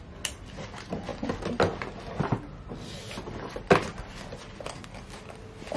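Fabric belt bag being handled: a handful of sharp clicks and scrapes from the strap and its adjuster as the strap is worked and pulled over the head, with a brief rustle of fabric.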